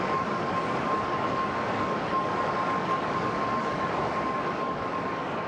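Jet airliner engines running: a steady rushing noise with a thin high whine that stops near the end.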